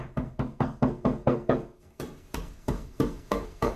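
Hammer tapping plastic wall anchors into holes drilled in ceramic tile: quick, sharp strikes about three to four a second. They pause briefly about two seconds in, then resume louder.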